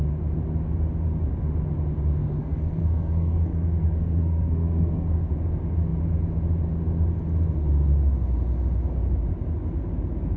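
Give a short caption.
Steady low rumble of a moving vehicle's engine and tyres on the road, heard from inside the cabin, with a low hum that fades and returns a few times.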